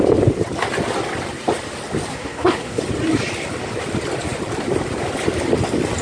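Steady wind and boat noise on an open deck, with scattered knocks and clatter of scuba tanks and dive gear being handled.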